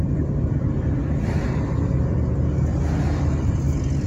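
Steady low rumble of a moving car heard from inside the cabin: tyre, road and engine noise while driving at town speed, with a faint swell of higher tyre hiss twice.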